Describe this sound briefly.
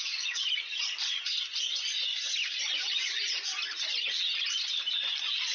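Several budgerigars chattering and warbling without pause, a dense, unbroken mix of quick high chirps and chatter.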